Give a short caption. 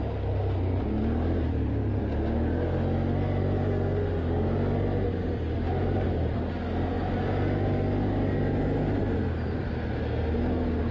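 Can-Am ATV engine running under way on a dirt trail, its pitch shifting up and down with the throttle.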